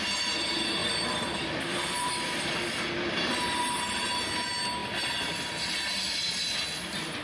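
Freight train of boxcars rolling past at close range: steel wheels running on the rails with a steady noise, and thin, high, steady squealing tones from the wheels.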